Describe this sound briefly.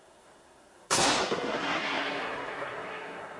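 A custom .308 Winchester rifle firing a single shot, a 180-grain Flatline handload.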